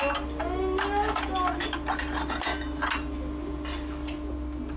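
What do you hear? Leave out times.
Ceramic bowls, mugs and drinking glasses clinking and knocking as they are set on a white wire-mesh kitchen rack: scattered single clinks.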